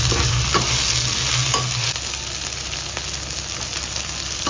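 Pork and bamboo shoots sizzling in oil in a nonstick pot while a spatula stirs them, with a few light taps and scrapes of the spatula against the pan.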